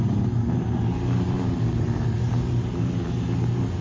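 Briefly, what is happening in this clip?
A steady low engine drone, its pitch wavering slowly, with no break.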